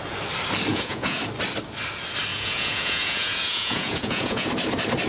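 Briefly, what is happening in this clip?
Small steam engine with its two cylinder drain cocks open, blowing steam and condensed water out of the cylinder in a steady hiss to clear the water before running.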